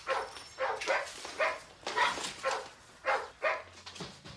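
Dogs barking over and over, about two barks a second, nine or so in all.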